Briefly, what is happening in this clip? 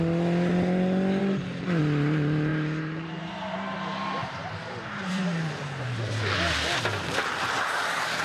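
Rally cars driven hard on a wet stage: engines revving high, the note climbing through the gears and dropping sharply on lift-off and downshifts, again and again.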